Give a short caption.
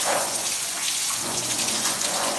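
A garden hose spraying water onto civets in a wire-mesh cage, a steady hiss and spatter that swells at times as the jet hits fur, wire and floor.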